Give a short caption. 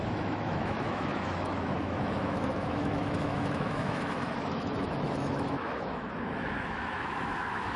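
A motor vehicle running steadily, with road noise.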